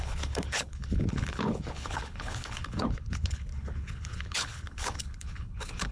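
Knife cutting through the fabric cover of a soft body armor panel: irregular rasping cuts and clicks as the blade saws and the layers are handled, with a longer, louder rasp near the end.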